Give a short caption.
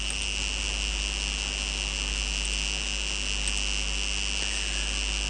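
Steady electrical mains hum with a high whine in the voice recording, running unchanged at about the loudness of the speech.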